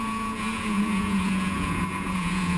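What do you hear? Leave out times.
Touring race car engine running hard at high revs, heard from inside the cockpit over road and wind noise.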